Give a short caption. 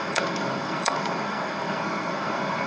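Computer mouse and keyboard clicks: about nine sharp single clicks, spaced irregularly, over a faint hiss.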